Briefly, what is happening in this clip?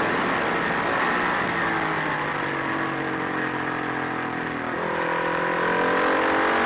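Matchless G50 single-cylinder four-stroke racing engine being ridden hard.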